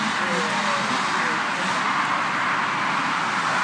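A two-stroke dirt bike's engine running at a distance, heard as a steady buzz with slight rises and falls in pitch.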